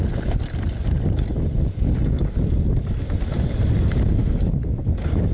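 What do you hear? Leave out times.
Mountain bike descending a rocky dirt and gravel trail: wind buffeting the rider's camera microphone, tyres rumbling and crunching over the ground, and the bike rattling with sharp knocks over bumps.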